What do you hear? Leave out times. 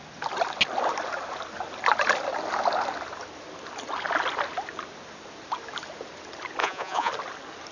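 Kayak paddle strokes.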